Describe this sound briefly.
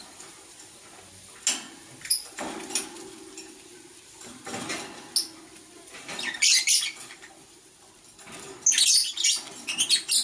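Rosy-faced lovebirds giving short, shrill chirps in scattered bursts, a dozen or so.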